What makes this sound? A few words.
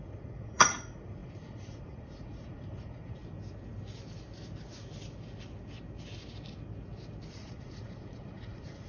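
spoon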